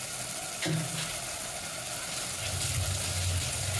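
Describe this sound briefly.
Onion-tomato masala sizzling as it fries in an aluminium pressure-cooker pot, with a steel spoon stirring and scraping it and clinking against the pot.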